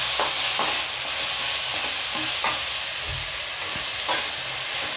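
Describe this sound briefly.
Chopped onions and tomatoes sizzling in oil in a non-stick kadai while being sautéed, with a perforated steel spatula scraping and tapping against the pan a few times as they are stirred. The sizzle grows gradually quieter.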